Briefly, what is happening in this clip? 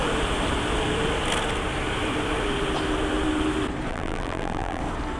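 Wind rushing over the microphone and road noise from a personal electric vehicle ridden fast on pavement, with a steady electric motor whine underneath.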